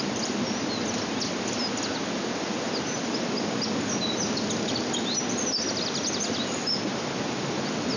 Weston Dairy Campsite, Worth Matravers, Swanage, UK - Early Sunday morning in a Dorset Field
Campsite at 5.17am on a Sunday. Everyone is asleep. There's some traffic/farm noises coming from somewhere but I can't work out where.
Tascam DR40, built-in mics, lo-pass on.
Levels were up quite high so a bit of noise has been introduced.